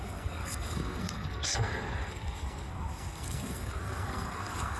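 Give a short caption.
Dry grass rustling and crackling as a hand reaches into a woodchuck burrow and drags out the carcass, over a low steady rumble.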